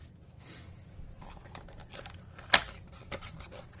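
A Topps Finest trading card box being handled: faint rustling and light ticks, with one sharp click a little under three seconds in.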